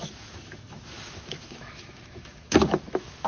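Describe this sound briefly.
Scattered metallic clicks and knocks of hand tools and the wiper linkage as the wiper motor's mounting bolts are worked loose under a semi truck's cowl.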